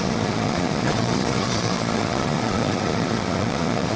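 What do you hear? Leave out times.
Steady engine and tyre noise of a car driving along a town road.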